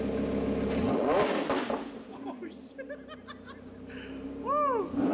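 Lamborghini Huracan V10 idling after a fresh start, then revved once about half a second in, the pitch rising sharply and falling back before it settles to a quieter idle. Voices and laughter come in over it in the second half.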